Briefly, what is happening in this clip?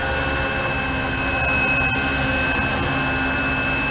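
Model helicopter with a diamond rotor head in flight: a steady high whine over the rotor noise.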